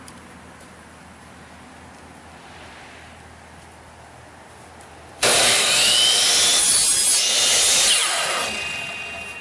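Electric miter saw starting suddenly about five and a half seconds in, its motor whining up to speed as the blade cuts through a paper rocket motor tube, then winding down over the last second. Before it starts there is only low background.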